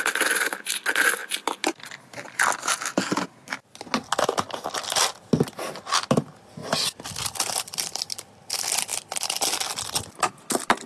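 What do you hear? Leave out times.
Objects and packaging being handled and unpacked.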